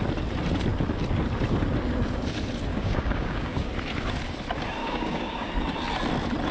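Wind buffeting the microphone as a mountain bike is ridden along a dirt trail, with small knocks and rattles from the ride. A faint thin whine comes in about four and a half seconds in and lasts a second or so.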